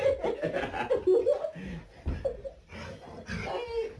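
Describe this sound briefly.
A person laughing hard in quick repeated bursts, with a few exclamations.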